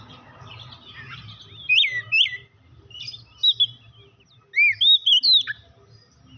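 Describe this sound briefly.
Oriental magpie-robin (kacer) singing.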